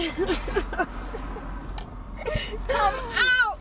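Women laughing in short bursts, ending in a high-pitched squeal about three and a half seconds in.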